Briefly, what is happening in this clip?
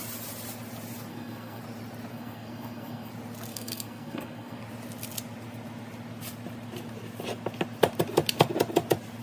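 Large knife chopping fresh cilantro on a cutting board.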